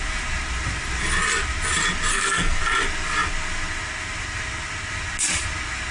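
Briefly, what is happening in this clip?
Small metallic clicks and rattles as a welding rod is handled and fitted into a stick welder's electrode holder.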